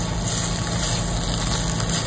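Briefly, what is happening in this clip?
Red curry paste frying in oil in a non-stick pan, a steady sizzle, over a low steady hum.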